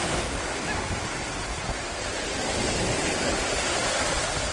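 Ocean surf washing up on a sandy beach, a steady rushing noise, with wind rumbling on the microphone.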